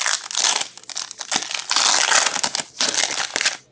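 A foil trading-card pack wrapper being torn open and crinkled by hand, an irregular crackling that stops shortly before the end.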